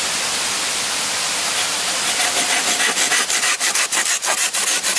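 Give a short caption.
Steady rush of flowing water, with a few scattered snaps and knocks.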